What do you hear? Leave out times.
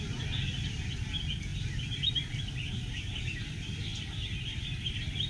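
Many caged red-whiskered bulbuls singing at once, a dense chorus of short overlapping chirps and warbled phrases, over a steady low background rumble.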